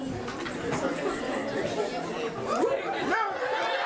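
Audience chatter: many voices talking over one another at once, with no single speaker standing out.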